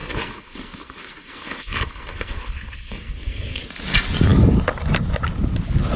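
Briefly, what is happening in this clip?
Gusts of wind rumbling on the microphone, with footsteps on grass and scattered clicks and knocks of handling as a small tripod and camera are set up.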